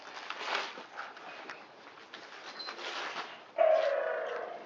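Christmas wrapping paper rustling and crinkling as dogs play with it, then a loud, drawn-out squeal lasting about a second near the end.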